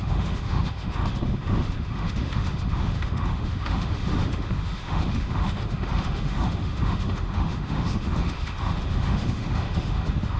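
A fishing boat's engine running steadily with a low rumble, under irregular knocking and clattering as a gillnet is hauled aboard by hand.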